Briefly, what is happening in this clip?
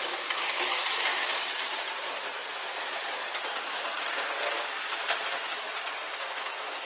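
Model steam locomotive running on a layout track.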